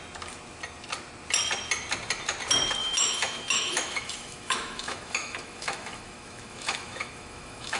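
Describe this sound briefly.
Hand ratchet clicking in uneven runs as a belt tensioner's mounting bolt is tightened into the aluminium engine block, some clicks ringing like metal on metal.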